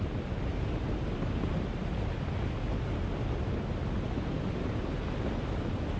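Steady wind noise buffeting a GoPro's microphone in the airflow of a paraglider in flight, a continuous rumble heaviest in the low end.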